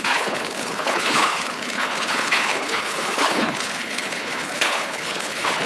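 Refuse-bag packing machine running, with rolls of plastic bags fed along its stainless steel conveyor: a steady crackly, rustling clatter with louder bursts roughly once a second.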